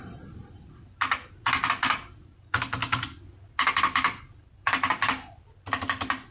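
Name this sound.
mechanical keyboard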